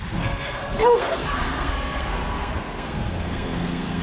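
Low steady rumble of a parking garage, with a brief rising-and-falling voice-like call about a second in and faint voices after it.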